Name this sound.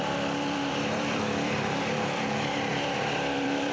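truck engine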